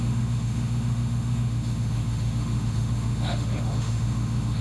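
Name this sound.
car engine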